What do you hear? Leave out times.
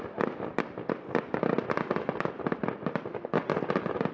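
Daytime fireworks display.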